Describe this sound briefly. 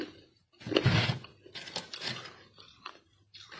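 Freezer frost crunching in irregular bursts.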